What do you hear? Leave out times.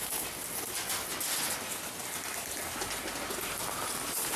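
Irregular rustling and crackling of dry straw bedding as a woodchuck moves through it, with sharp clicks now and then.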